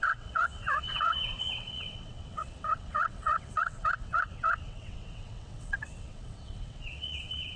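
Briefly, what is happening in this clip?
Several wild turkey gobblers calling from the roost, in repeated runs of rapid, evenly spaced notes.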